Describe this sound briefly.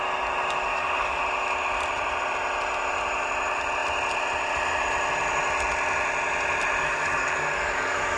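Sound decoder of a Roco H0 model of the DB class 628.4 diesel railcar playing its diesel engine running sound through the model's small speaker.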